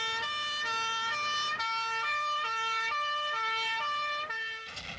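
Two-tone siren of a Leyland Carmichael pump fire engine, alternating between a high and a low note about every half second. It stops near the end, and a low rumble takes over.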